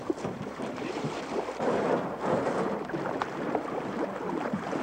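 Water splashing and sloshing with irregular knocks as loaded canoes are pushed off from shore and paddled away.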